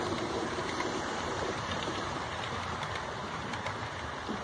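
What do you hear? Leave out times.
A Tri-ang Hornby OO-gauge model train running on the layout's track: a steady whirr of motor and wheels on the rails that swells and eases as the train moves past.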